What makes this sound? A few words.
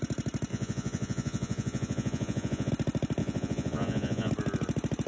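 small engine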